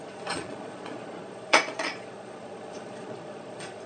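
Metal kitchen utensils clinking against pots and dishes while pasta is plated. There are four short clinks, the loudest a little before halfway, over a steady low hum.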